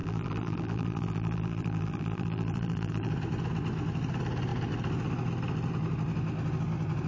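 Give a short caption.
Rotax 462 UL two-cylinder two-stroke engine of a paramotor trike running steadily, driving its propeller.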